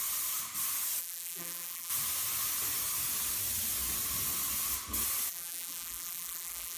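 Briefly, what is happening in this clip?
Airless paint spray gun on an extension pole hissing loudly as it sprays a mist coat onto new plaster.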